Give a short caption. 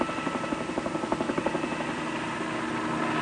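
Bell 47G-3 helicopter flying in and setting down, its rotor beating rapidly over the engine's steady hum.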